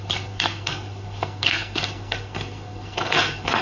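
A deck of tarot cards being shuffled by hand: an irregular run of short, crisp swishes and flicks of the cards, loudest a little after three seconds in.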